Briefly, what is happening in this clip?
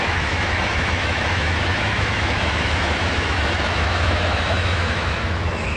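Electric passenger train passing at speed.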